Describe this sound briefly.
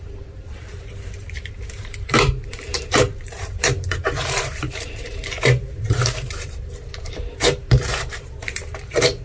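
Sticky slime being squeezed, folded and pressed by hand into a glass baking dish: irregular sticky clicks, pops and crackles as it pulls apart, with taps of slime and fingers against the glass.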